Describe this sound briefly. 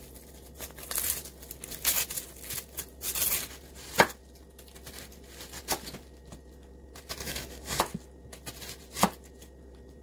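Dry, papery onion skin crackling and tearing as it is peeled.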